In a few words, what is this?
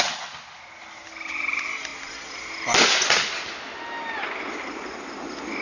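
fireworks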